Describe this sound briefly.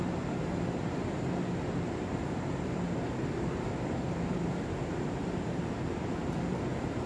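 Steady hum of a railway station platform, carrying the running equipment of an electric train standing at the platform.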